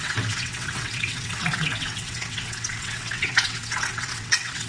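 An egg frying in hot oil and bacon fat in a non-stick pan, sizzling steadily with many small crackles and pops.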